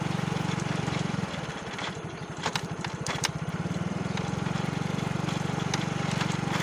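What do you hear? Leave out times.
Small motorcycle engine running while riding, its note easing off and picking up again with the throttle.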